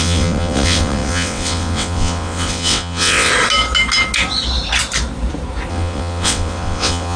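Wooden chopsticks clicking against a ceramic bowl as noodles are picked up, with a few short ringing clinks about three and a half seconds in, and soft eating sounds.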